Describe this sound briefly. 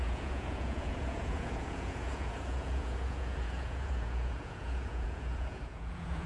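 Steady rush of toll-road traffic: tyre and engine noise from a passing tour bus, box truck and cars.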